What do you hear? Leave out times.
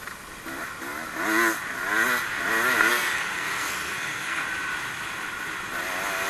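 Racing engines heard faintly at a distance, their pitch wavering up and down as they rev and lift off.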